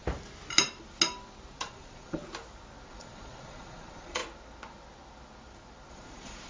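Metal ladle clinking against a glass bowl of waffle batter as the batter is scooped: a scattered series of sharp clinks, the loudest about a second in with a short ring.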